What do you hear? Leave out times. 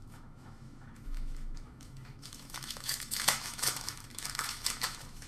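Plastic hockey card pack wrappers being torn open and crinkled by hand, in three bouts of crackling with quieter card handling between them. Each bout begins with a soft bump.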